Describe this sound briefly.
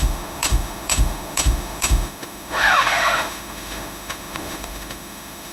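A tent peg being driven into the ground with a hammer.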